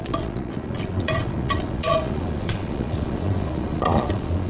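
A utensil scraping and tapping against a metal frying pan as stir-fried chicken giblets are knocked out of it into a pot: a quick run of clicks, each ringing briefly, then one louder knock about three and a half seconds in.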